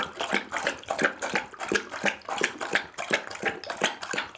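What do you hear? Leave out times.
Pit bull lapping chicken bone broth from a glass bowl close to the microphone.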